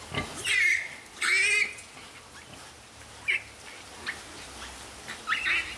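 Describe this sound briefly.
Piglets squealing while suckling from a sow.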